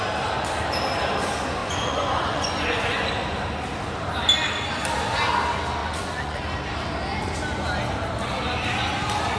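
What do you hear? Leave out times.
Badminton rackets hitting shuttlecocks in a rally, short sharp hits at irregular intervals, in a large indoor hall, with voices talking in the background.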